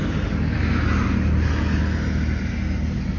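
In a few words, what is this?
engine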